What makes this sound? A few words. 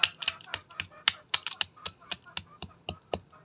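chicken pecking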